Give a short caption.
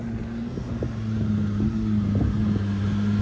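A 4x4 SUV's engine pulling under load through deep mud, its revs rising and falling several times.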